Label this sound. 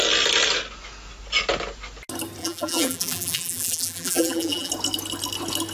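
water tap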